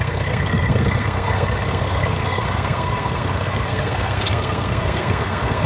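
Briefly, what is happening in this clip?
Vintage grey Ferguson tractors running at a steady low rumble as they drive slowly past in procession.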